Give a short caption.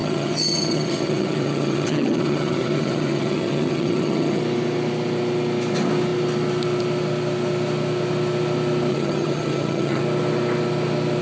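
Steady machine hum with several even tones, with scattered knocks and clicks on top.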